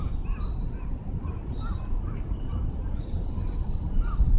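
Several birds chirping and calling, many short rising-and-falling notes overlapping at different pitches, over a steady low rumble.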